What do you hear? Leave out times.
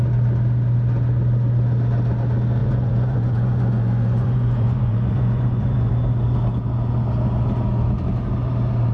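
Komatsu bulldozer's diesel engine running loud and steady at a constant speed.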